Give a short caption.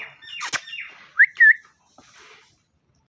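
A man whistling to call a dog.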